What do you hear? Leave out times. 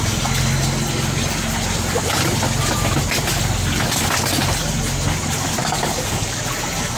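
Doves cooing, with scattered sharp clicks and knocks over it.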